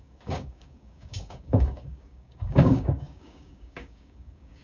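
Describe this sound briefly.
Ceramic bowls and tableware set down on a table: a string of short, separate knocks and clinks.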